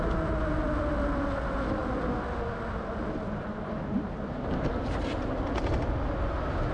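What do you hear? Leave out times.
Riding a bicycle in the rain: a steady low wind rumble on the microphone and road noise, with a hum that slowly rises and falls in pitch, and a few sharp clicks.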